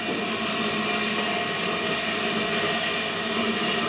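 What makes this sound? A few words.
running water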